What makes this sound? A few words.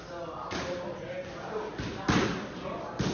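thuds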